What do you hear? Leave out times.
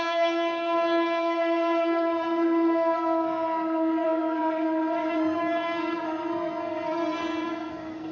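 Electric local train's horn sounding a series of blasts, six short-to-medium ones.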